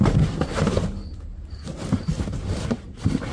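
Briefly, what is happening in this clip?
Hardcover books and cardboard being handled: irregular knocks, slides and rustles as books are lifted out of a cardboard box and set against one another.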